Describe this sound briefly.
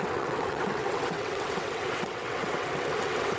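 Pork pieces frying in a large metal cazo of hot lard for carnitas: a steady, dense bubbling sizzle, with the long paddle stirring through it and a few short knocks against the pot.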